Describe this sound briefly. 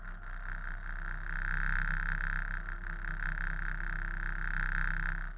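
Salvage tug's engines droning steadily under load in a heavy sea.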